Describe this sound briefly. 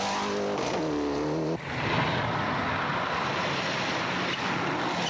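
Group A Mitsubishi Lancer Evolution 6.5 rally car's turbocharged four-cylinder engine at full throttle, its note rising and falling through gear changes, with a steady hiss of tyres on gravel.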